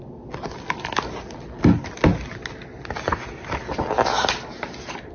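Paper rustling and handling noise as a page of a large hardcover picture book is turned, with scattered clicks and two sharp knocks about two seconds in.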